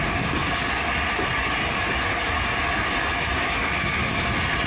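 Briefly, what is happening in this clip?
Steam locomotive 60009, an LNER A4 Pacific, rolling slowly with a steady hiss of steam.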